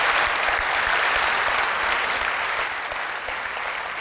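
Audience applauding, with the clapping gradually dying away toward the end.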